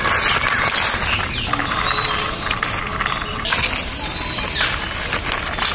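Plastic toy tricycle rickshaw pushed by hand along a rough concrete ledge: its plastic wheels rolling and scraping, with irregular clicks and rattles.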